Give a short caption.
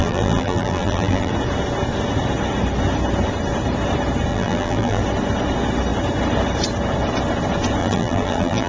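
Beechcraft King Air's twin PT6A turboprop engines and propellers running at low power during the landing rollout and turn-off, a steady loud drone.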